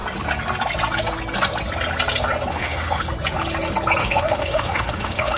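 Washing-machine grey water draining from a PVC pipe elbow into the mesh filter basket of a rain barrel, trickling and splashing steadily.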